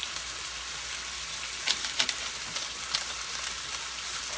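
Frozen broccoli sizzling in a frying pan, a steady hiss from the water the thawing vegetables give off. A few sharp pops come around two and three seconds in.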